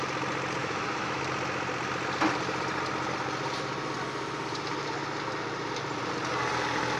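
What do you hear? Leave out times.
Tractor engine running steadily as it powers a rear-mounted backhoe digging and dumping soil, the engine note swelling slightly a few times.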